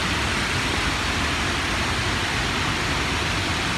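Wind buffeting the phone's microphone: a steady rushing noise with an uneven low rumble.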